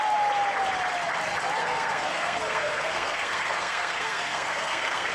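An audience applauding steadily, with one long high cheer over the clapping that falls slowly in pitch during the first half.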